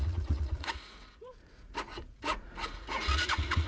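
Irregular scraping and knocking as the dirt bike moves over loose rocks on the trail, with a low rumble that fades out about a second in and comes back near three seconds.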